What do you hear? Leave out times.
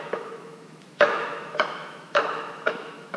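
Three wooden cigar boxes being juggled, knocking against each other in sharp clacks that ring briefly.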